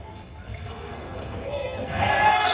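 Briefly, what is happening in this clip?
Indoor volleyball being played in a large echoing gym: several sharp ball strikes and bounces, with players' voices calling and shouting in between.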